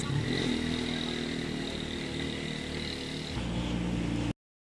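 An engine running steadily nearby, its pitch shifting a little and growing heavier about three and a half seconds in. It cuts off abruptly a second before the end.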